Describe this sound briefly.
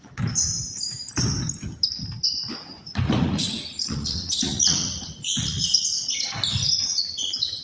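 Basketball bouncing on a gym court.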